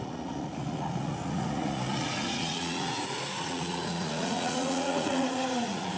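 Two Nissan GQ Patrol 4x4s accelerating hard down a drag strip. Their engines rise steadily in pitch, and a gear change drops the pitch near the end.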